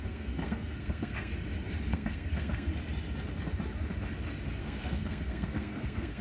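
Freight train's open-top hopper cars rolling past, a steady low rumble of steel wheels on the rails.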